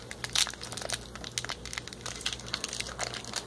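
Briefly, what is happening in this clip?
Candy wrappers crinkling and tearing as the candies are unwrapped by hand, in a rapid, irregular run of crackles.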